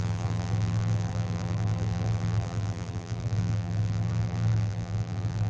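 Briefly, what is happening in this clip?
Motorcycle engine running steadily while riding through shallow floodwater, with the hiss and splash of water thrown up by the wheels.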